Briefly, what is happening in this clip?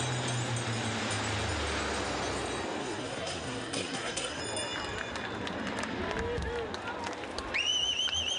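C-130 Hercules four-engined turboprop flying low overhead: a steady high propeller whine over a deep drone.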